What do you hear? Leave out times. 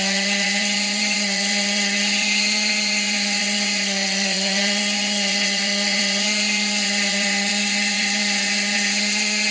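Two-stroke chainsaw running at high revs, cutting into wood.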